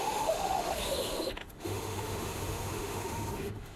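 Stepper-driven axes of a CNC milling machine being jogged into position: a pitched motor whine that rises and falls for about a second and a half, pauses briefly, then runs at a steady lower pitch for about two seconds and stops. The machine is being moved to the spot chosen as the workpiece zero point.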